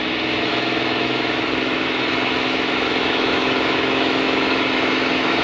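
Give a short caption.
The six-cylinder diesel engine of a Fiat 1380 DT tractor runs steadily under load, pulling a plough through wet ground.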